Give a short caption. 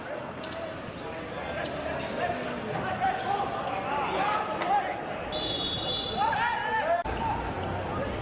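Amateur footballers shouting and calling to each other, with the ball being kicked and bouncing on a hard court.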